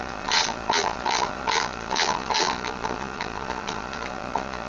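Creaking, scraping strokes from hand work on an orbit fan's motor and housing: about six quick strokes, two or three a second, in the first half, then a few fainter ones near the end, over a steady low hum.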